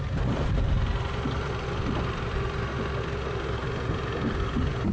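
A boat's engine idling: a steady low rumble with a faint steady hum.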